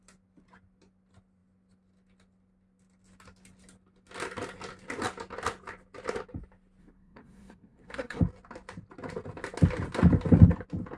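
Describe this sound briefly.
Plastic dog-treat pouch crinkling in the hands in four bursts, as its top strip is torn off.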